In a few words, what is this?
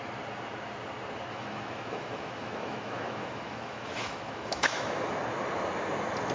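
torch flame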